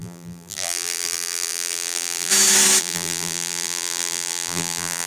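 AEG BS14 G3 Li 14 V cordless drill-driver driving a 50 mm self-tapping screw into a wooden beam on torque clutch setting ten. The motor runs steadily from about half a second in and stops abruptly near the end.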